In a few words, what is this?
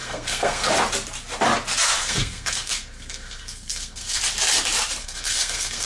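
packaging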